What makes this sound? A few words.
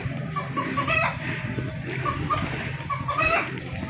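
chicken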